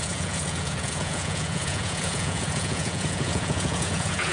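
Kubota rice combine harvester running steadily while it cuts and threshes rice: an even low diesel drone under a constant broad hiss of machinery.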